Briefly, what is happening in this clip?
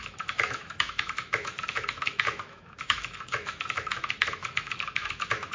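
Fast typing on a TOMOKO 87-key mechanical keyboard.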